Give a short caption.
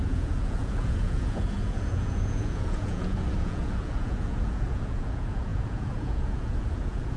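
City street traffic heard from the sidewalk: a steady low rumble of cars passing.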